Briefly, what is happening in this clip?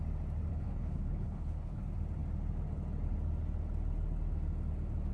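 Box truck's engine running steadily at low speed, heard from inside the cab as a low hum.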